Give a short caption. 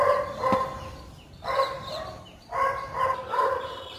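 A dog barking in four bouts of two to five barks each, with short pauses between the bouts.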